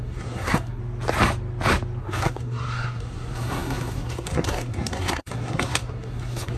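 Gloved hand wiping and handling a fabric tool roll: a series of short cloth-on-fabric rustling and brushing strokes over a steady low hum. A faint bird call about two and a half seconds in.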